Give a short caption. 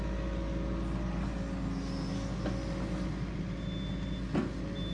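Yanmar mini excavator's diesel engine running steadily as the boom, bucket and thumb are worked, with a high beep repeating at an even pace. Several sharp metal clanks come through.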